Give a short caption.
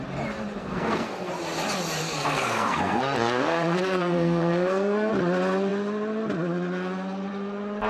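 Rally car engines revving hard, the pitch climbing and dropping again and again through gear changes as the cars pass at speed.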